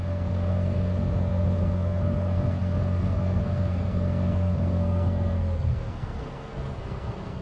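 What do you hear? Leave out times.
Small tiller-steered outboard motor pushing an aluminium boat along at speed.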